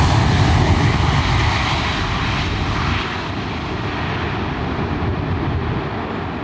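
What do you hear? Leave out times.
Pakistan International Airlines Boeing 747's four jet engines at take-off power.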